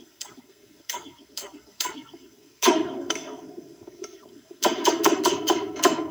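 A metal slinky taped to a red plastic cup is struck with a metal spoon, and the cup amplifies each tap into a ringing, laser-gun-like zap. A few light taps come first, then one hard strike about two and a half seconds in, then a quick run of taps just past the halfway point.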